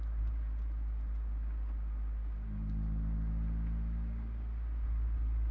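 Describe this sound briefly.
1994 Nissan Primera P10 1.6 SLX's 1.6-litre four-cylinder petrol engine and exhaust running under way with a steady deep drone.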